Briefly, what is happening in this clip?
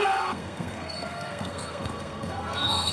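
Basketball game sound from the arena floor.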